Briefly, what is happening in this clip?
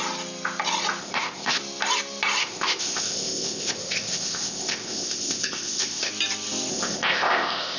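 Diced onions sizzling in hot oil in a stainless steel frying pan, with a spoon stirring and scraping them and many small clicks of utensils against the pan.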